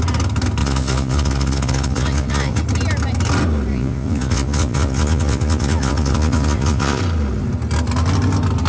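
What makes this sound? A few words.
car engine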